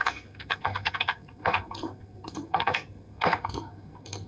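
Computer keyboard typing: irregular runs of keystrokes as a login name and password are entered.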